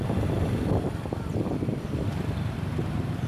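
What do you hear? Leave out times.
Motorcycle engine running steadily while riding through traffic.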